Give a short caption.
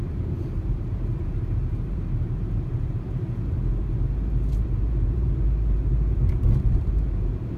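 A car driving along the road: steady low rumble of road and tyre noise with the engine underneath.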